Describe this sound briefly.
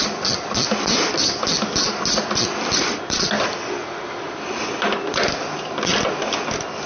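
Hand ratchet with a screwdriver bit clicking as it backs out screws from a washing machine's plastic detergent-drawer housing.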